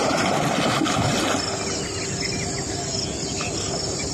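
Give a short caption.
Steady high chirring of crickets and other insects.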